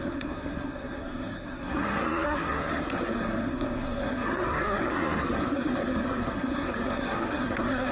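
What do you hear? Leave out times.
Yamaha YZ250F four-stroke single-cylinder dirt-bike engine under way, revving up and dropping back again and again as the rider works the throttle and gears along a dirt track. A few sharp clicks break through.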